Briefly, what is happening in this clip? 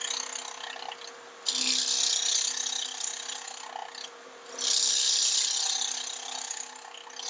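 A bowl gouge cutting a spinning wood block on a lathe, facing off its sawn side.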